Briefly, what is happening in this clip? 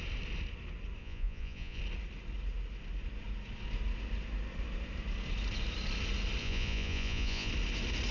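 Riding motorcycle heard through its rider's camera microphone: heavy wind rumble on the mic over the engine running, its pitch rising and easing now and then with the throttle.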